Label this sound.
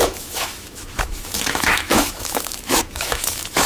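slime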